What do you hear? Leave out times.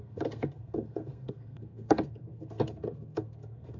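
Chef's knife slicing a zucchini on a plastic cutting board: separate, irregular knocks of the blade meeting the board.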